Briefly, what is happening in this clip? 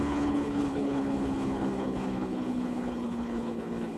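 Engine and stock exhaust of a Yamaha YZF-R3, its 321 cc parallel-twin, heard from the rider's seat while cruising.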